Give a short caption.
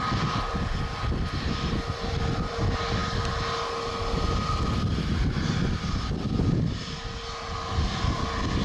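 Airbus A321neo's CFM LEAP-1A turbofans running at low taxi power as the airliner taxis past: a steady engine whine over a low, fluctuating rumble.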